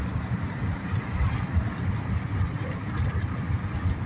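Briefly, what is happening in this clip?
Steady road noise inside a moving car's cabin: a low, even rumble of tyres and engine while driving along a highway.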